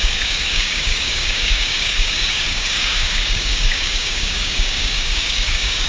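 Steady hiss of light rain falling, with an uneven low rumble of wind on the microphone.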